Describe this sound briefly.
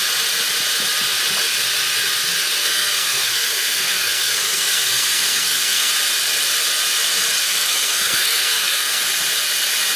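Steady, even hiss with no distinct events: the self-noise of a Canon Rebel T2i's built-in microphone and preamp with its gain turned up.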